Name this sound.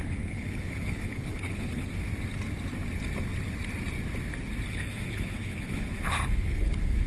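wind noise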